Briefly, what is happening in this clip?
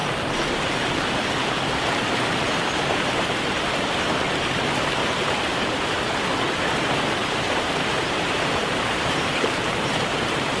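Fast rocky stream rushing over boulders, a loud, steady roar of water. Faint, high bird peeps come through in short runs now and then.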